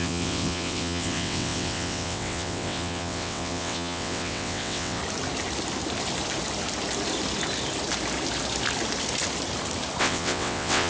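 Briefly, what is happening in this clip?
Water trickling and dripping steadily over mossy rock, with a few sharp drip-like clicks.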